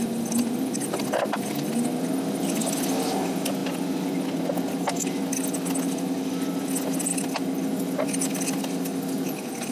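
Paracord rustling as it is wrapped around a pencil jig, with a few sharp clicks as the pencils knock together, over a steady low hum.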